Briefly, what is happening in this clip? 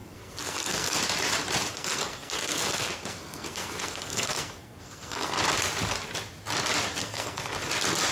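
White tissue packing paper rustling and crinkling in uneven bursts as hands pull it back from the contents of a cardboard mailer box.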